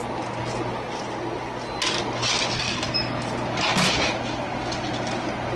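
Steady background hum of a shop interior with two sharp knocks, about two and four seconds in, the second the loudest.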